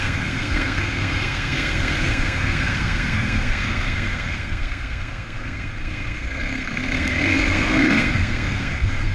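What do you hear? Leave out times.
Honda CRF450 single-cylinder four-stroke motocross engine ridden hard, revving up in rising sweeps a few times, with stretches of steadier running in between.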